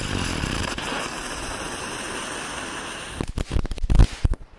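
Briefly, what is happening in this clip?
A crackling 'rose' ground-spinner firework burning with a loud hiss and a wavering whine as it spins.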